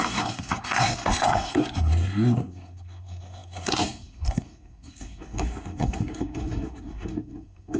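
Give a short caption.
Printed continuous-feed paper being handled.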